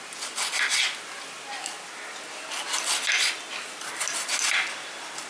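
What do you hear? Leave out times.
A kitchen knife slicing through a tomato and knocking down onto a wooden cutting board, about six strokes at uneven intervals.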